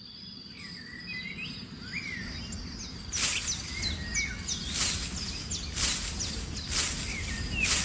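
Small birds chirping with short, quick calls over a faint steady low hum. From a few seconds in, soft swishes come about once a second.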